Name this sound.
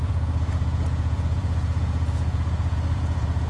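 vehicle engine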